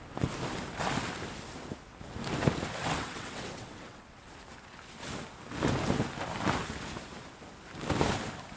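A large fabric sheet being shaken out and flapping in the air, in about five swishing bursts that come and go over several seconds.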